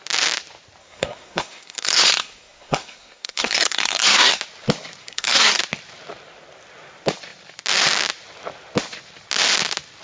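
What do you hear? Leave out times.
Fireworks firing a long rapid series of shots.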